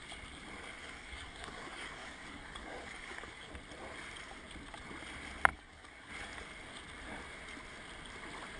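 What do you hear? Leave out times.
Kayak paddle strokes dipping and splashing on river water, with scattered sharp clicks, over the steady rush of the current.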